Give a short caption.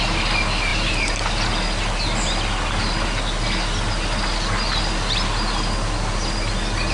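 Outdoor forest ambience: many short bird calls and chirps scattered throughout over a steady background hiss, with a constant low hum underneath.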